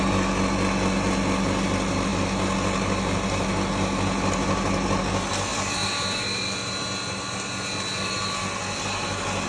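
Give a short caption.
Double-chamber maize grinding mill running steadily, grinding corn kernels fed down from its hopper, with a constant mechanical hum.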